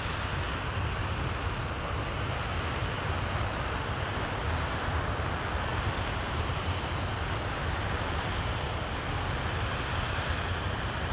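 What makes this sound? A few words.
rocket engine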